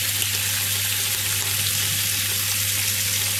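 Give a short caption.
Raw bacon strips sizzling in hot fat in a nonstick frying pan.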